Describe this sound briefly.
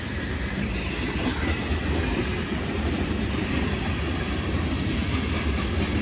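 Freight train of covered hopper cars rolling past close by: a loud, steady rumble of steel wheels on the rails.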